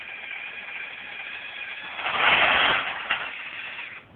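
LEGO Power Functions electric motor whining through plastic gears as it tilts the halftrack's top section up. It starts abruptly, gets louder and rougher for about a second midway, and stops just before the end.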